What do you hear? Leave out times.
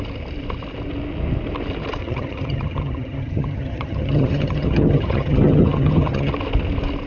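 Mountain bike rattling and its tyres crunching over a rough rocky trail on a descent, with a steady wash of rushing air, getting louder as it goes.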